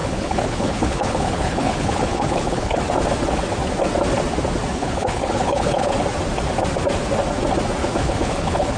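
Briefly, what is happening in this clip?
Muffled underwater sound picked up by a camera submerged in the sea: a steady hiss with irregular small clicks and crackles.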